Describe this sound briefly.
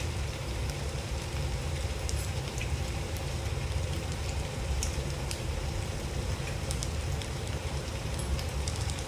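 Kimchi and pork belly sizzling quietly in a nonstick frying pan over a gas burner. Scattered fine crackles sit over a steady low rumble, with one sharp click late on.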